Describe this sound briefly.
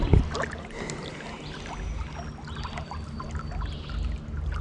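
Shallow creek water running and trickling.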